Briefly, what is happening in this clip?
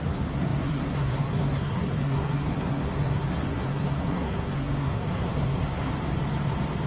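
Diesel engines of asphalt paving machinery, a paver and a Roadtec material transfer vehicle, running with a steady, deep hum.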